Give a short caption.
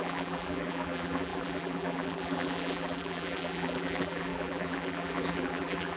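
Steady, continuous rumble of vehicle noise.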